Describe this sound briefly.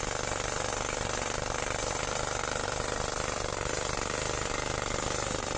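Down-the-hole pneumatic hammer of a JK590 drill rig drilling into rock: a steady, rapid hammering, with compressed air blasting dust and cuttings out of the hole.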